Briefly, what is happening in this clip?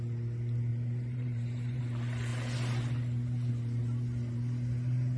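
Watercraft engine running at a steady cruising speed, its pitch stepping slightly a few times.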